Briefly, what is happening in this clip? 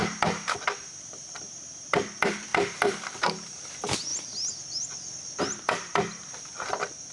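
Hand saw cutting through green bamboo.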